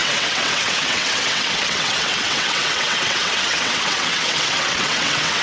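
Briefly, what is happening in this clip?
Steady rain falling on wet ground, a continuous even hiss, with a few soft low thumps here and there.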